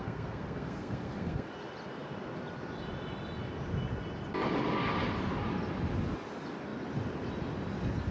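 Steady outdoor rumble of airport and traffic noise with faint engine tones, jumping suddenly louder about four and a half seconds in for a couple of seconds, then settling back.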